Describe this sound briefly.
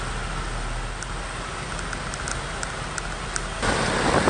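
Road traffic and vehicle running noise recorded by vehicle-mounted cameras, changing abruptly at two clip cuts.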